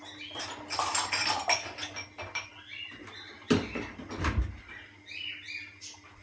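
Metal kitchen utensils clattering and clinking while tongs are fetched from among them, with a heavier knock about three and a half seconds in.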